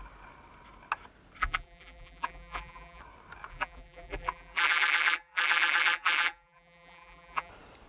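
Three loud bursts of a camera shutter firing in rapid continuous mode, starting about four and a half seconds in and stopping sharply. Before them there are faint scattered clicks.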